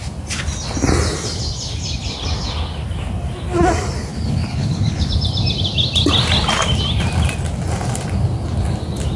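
High insect trills in bursts over a quiet lakeside. A ball of groundbait plops into the water about six seconds in, after a sharp knock a little earlier.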